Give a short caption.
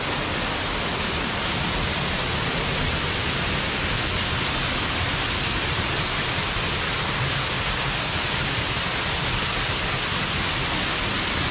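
Small forest waterfall: steady rushing and splashing of water falling into a rocky pool.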